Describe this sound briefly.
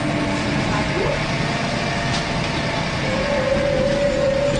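Scania K113CRB coach running under way, heard from inside the passenger cabin.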